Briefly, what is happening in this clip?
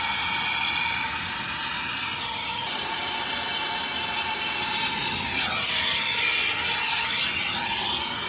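Soldering torch flame hissing steadily as it heats a 2-inch copper pipe joint for soldering.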